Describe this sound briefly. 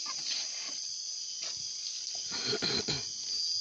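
Steady high-pitched chorus of night insects.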